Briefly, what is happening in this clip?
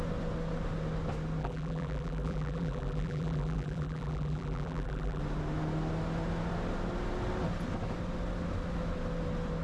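VW MK7 GTI's turbocharged 2.0-litre four-cylinder engine under way.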